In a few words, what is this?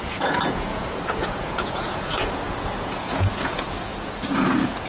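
clatter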